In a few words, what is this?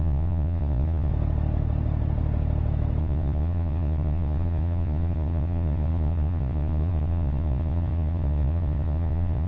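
truck engine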